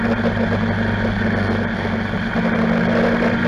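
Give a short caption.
Motorcycle engine running at road speed, its note stepping up and down a few times with the throttle, under steady wind and road noise.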